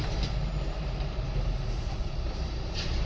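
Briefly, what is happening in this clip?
Heavy truck's engine running steadily, a low drone heard inside the cab while it rolls slowly.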